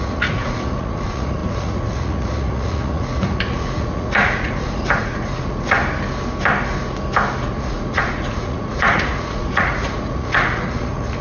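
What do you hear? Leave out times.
Kitchen knife slicing aubergine on a plastic cutting board.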